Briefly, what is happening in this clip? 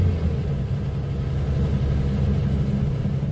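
Scania DSI9 turbocharged diesel engine running with a steady low drone.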